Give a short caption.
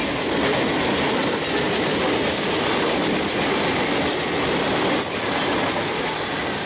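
Freight cars (boxcars and covered hoppers) rolling past at close range: steel wheels clicking over rail joints, with a high wheel squeal that comes and goes.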